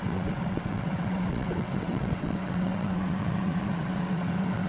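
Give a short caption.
Fire engine idling: a steady, unbroken engine hum.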